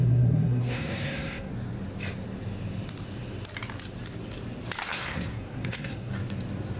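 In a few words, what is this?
spray paint can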